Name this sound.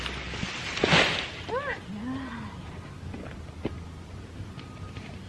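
plant rustling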